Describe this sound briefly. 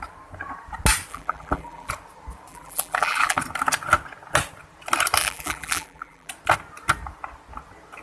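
Konica K77 compact film camera being handled and worked by hand: about ten sharp plastic clicks at irregular intervals, with rubbing and rustling of fingers on the body in between.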